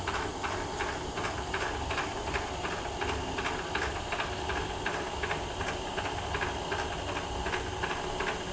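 Lagun milling machine's table traversing along the Y axis under power feed: a steady low machine hum with a regular tick about three times a second.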